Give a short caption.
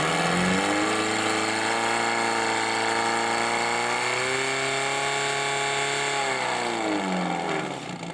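Portable fire pump's engine running hard while pumping water through the hose lines.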